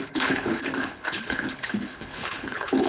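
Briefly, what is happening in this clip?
Wooden window-blind slats clattering and knocking irregularly as a cat climbs among them.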